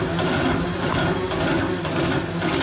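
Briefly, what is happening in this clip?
Large wood lathe spinning a big log with a steady motor hum, while a long-handled turning tool scrapes and cuts into the wood in a fast rough chatter.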